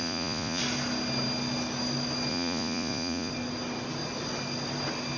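Wohlenberg Quick Binder hotmelt perfect-binding machine running: a steady mechanical hum with a throbbing undertone and high steady whines, and a short hiss about half a second in.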